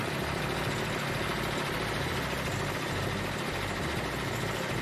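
Motor scooter engine running steadily, belted to a stalled engine to drive it.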